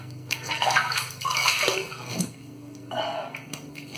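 Water splashing at a bathroom sink as hands rinse leftover shaving lather off the face and neck, in two bouts: a longer one about half a second in and a short one about three seconds in.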